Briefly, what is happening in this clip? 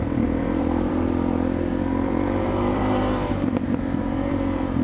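Dirt bike engine under way on a rough trail, its revs rising and falling over and over with the throttle, heard from a helmet-mounted camera.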